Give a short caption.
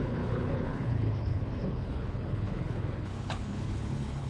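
A steady low engine drone.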